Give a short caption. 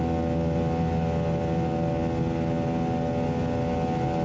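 Cabin noise of a McDonnell Douglas MD-90 in flight: the rear-mounted IAE V2500 turbofans give a loud, steady drone.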